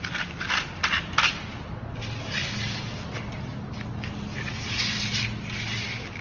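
Steel hand trowel scraping and smoothing fresh concrete around a catch basin, in irregular short strokes, over a steady low hum.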